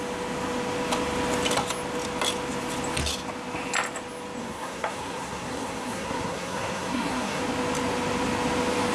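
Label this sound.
machine hum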